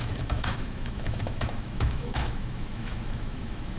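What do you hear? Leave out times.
Typing on a computer keyboard: a steady run of key clicks, with a few louder strokes standing out now and then, over a faint low hum.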